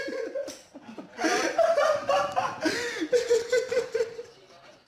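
A person laughing hard in two bouts: a short one that breaks off just under a second in, then after a brief pause a longer run of high, wavering laughter that fades near the end.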